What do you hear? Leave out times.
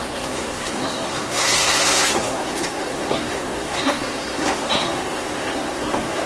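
A person handling hanging items on a wooden porch wall.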